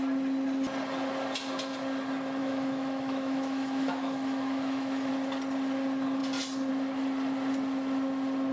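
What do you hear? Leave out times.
Noodle-making machine running, its electric motor giving a steady hum over a light mechanical clatter, with a few sharp clicks.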